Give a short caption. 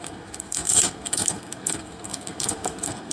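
Clear adhesive tape being handled and wrapped around a coaxial cable's connector end: scattered crackles and small clicks.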